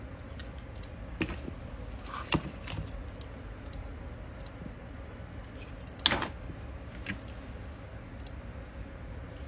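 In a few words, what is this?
clicks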